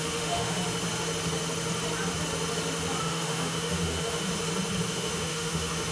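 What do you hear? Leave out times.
Tool post grinder with a GMN spindle running on a lathe, its wheel grinding a spinning steel W20 collet holder. The sound is steady, a hum and a high whine over an even grinding hiss.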